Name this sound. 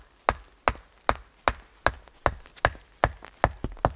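hammering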